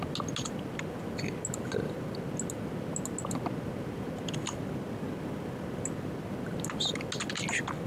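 Typing on a computer keyboard: quick irregular bursts of key clicks with short pauses between them, and a dense flurry of keystrokes a little before the end.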